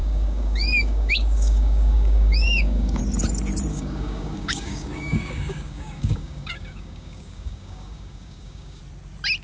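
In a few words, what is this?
animal chirps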